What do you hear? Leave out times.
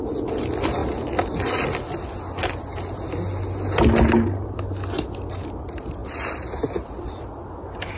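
Cardboard box being handled: irregular scraping and rustling of cardboard with short knocks.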